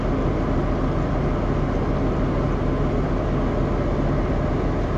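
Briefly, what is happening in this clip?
Two bathroom fan heaters running together with a steady whirring hum, layered with rain, as one unbroken wash of noise.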